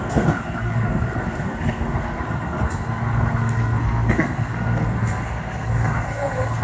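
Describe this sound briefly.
Tobu electric commuter train running along the track, heard from inside the front car: a steady low hum and rumble of wheels and traction equipment.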